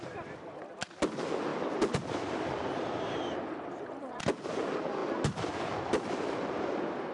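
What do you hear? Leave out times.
Pyrotechnics going off.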